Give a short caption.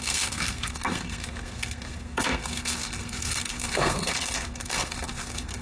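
Small plastic accessory bags crinkling and rustling as hands handle and sort gimbal mounts and parts.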